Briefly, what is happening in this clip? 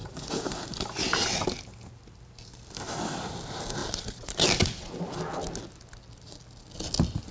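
Long hook-and-loop (Velcro) strip being laid along and pressed onto the edge of a bed-liner tailgate piece: irregular tearing and rustling as it is stuck down.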